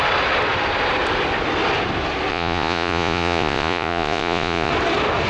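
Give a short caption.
Jet airliner engines growing louder, with a whine of several tones that slowly fall in pitch.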